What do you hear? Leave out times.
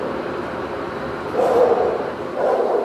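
A dog barking and yipping in repeated short bursts.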